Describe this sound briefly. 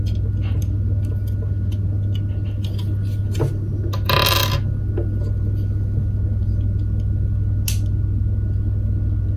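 Small plastic LEGO pieces clicking and tapping as they are handled and pressed onto a small model car.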